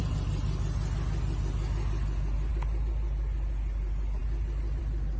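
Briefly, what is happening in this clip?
A loud, steady low rumble.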